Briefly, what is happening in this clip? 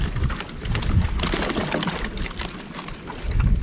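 Freshly caught fish flapping and slapping against the wooden floor and sides of a boat as a landing net of them is tipped in: a rapid, irregular patter of wet knocks.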